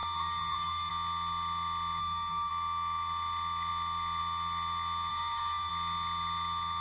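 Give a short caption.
Electric motors and propellers of a camera-carrying RC aircraft, a high steady whine at constant pitch with a low hum beneath, heard through the onboard camera.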